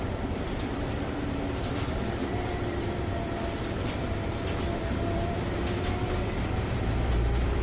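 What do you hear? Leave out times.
Scania OmniLink city bus under way, heard from the driver's seat: steady low drivetrain and road rumble with a whine that drifts slowly up and down in pitch as the bus speeds up and eases off.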